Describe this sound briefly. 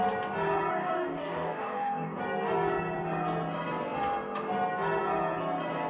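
Church tower bells rung full circle in change ringing, the bells striking one after another in repeating rows that step down in pitch from the highest bell to the lowest.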